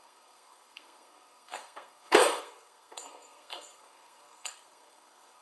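Steel parts of a gantry crane beam trolley clanking together as it is handled and fitted: several separate metal knocks and clinks, the loudest about two seconds in with a short ring.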